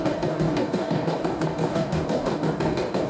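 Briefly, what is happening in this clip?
CNY E960 computerised embroidery machine stitching out a design, its needle running at a rapid, steady stitching rhythm.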